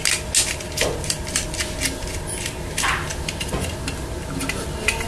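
Small clicks and taps of a screwdriver and a plastic electrical socket being handled while wires are fixed to its terminals, with two sharper clicks in the first second.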